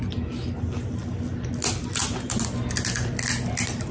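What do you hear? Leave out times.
Crisp, hollow fried panipuri shell crackling as it is broken open by hand.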